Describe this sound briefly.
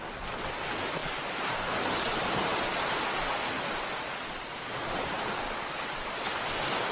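Sea waves breaking on a beach: a loud, steady rush of surf that swells and ebbs as each wave comes in.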